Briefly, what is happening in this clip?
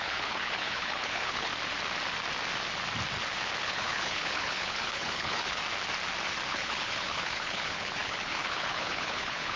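Steady rain falling on standing floodwater, an even hiss of drops hitting the water's surface.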